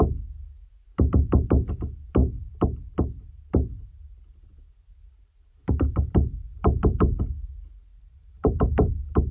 cold sunny day. about -15 degrees of Celcius. a pair of contact mics on dead pine tree. the woodpecker fly on, works, fly out.
6 February 2021, 16:00